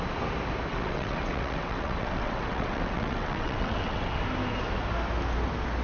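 Steady low rumble and hiss of a running escalator and the station hall around it, even throughout with no distinct events.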